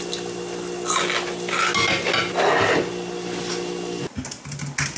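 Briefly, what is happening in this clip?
Ceramic dishes and a glass jar knocking and clinking on a stone counter as pickled radish cubes are tipped into a small bowl, over a steady low hum.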